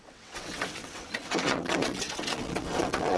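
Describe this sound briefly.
Rotten plywood roof padding with foam and vinyl being prised and ripped off a Land Rover's metal roof: a run of sharp cracks and snaps.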